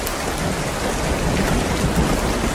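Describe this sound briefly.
Steady rain falling, with low rolls of thunder.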